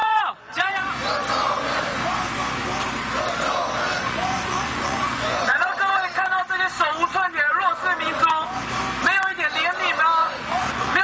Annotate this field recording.
Police are working with protesting students confrontation, Sony ECM-MS907, Sony Hi-MD MZ-RH1